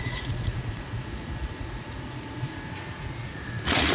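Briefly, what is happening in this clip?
Dried herb leaves and flowers rustling and crackling against a plastic bag as they are grabbed by hand, in several short bursts with a few small clicks between them.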